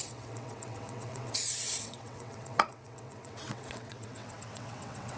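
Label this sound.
cooking spray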